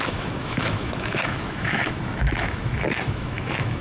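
Footsteps crunching on a gravel path at a steady walking pace, about seven steps in four seconds.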